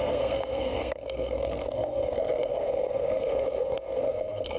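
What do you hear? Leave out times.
A cyclocross bike being ridden hard: a steady rushing drone of wind and tyre noise, with scattered clicks and rattles from the bike over rough ground.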